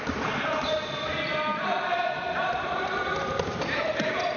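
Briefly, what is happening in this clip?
Basketball game in an echoing sports hall: indistinct shouts and calls from players, with the ball bouncing on the court floor now and then.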